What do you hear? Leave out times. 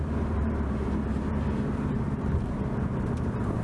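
Alfa Romeo Giulietta 1.6 JTDm2 four-cylinder turbodiesel with its electric exhaust bypass valve open, heard from inside the cabin while driving. The engine note climbs as the car accelerates and drops at each of several gear changes, with steadier cruising stretches in between.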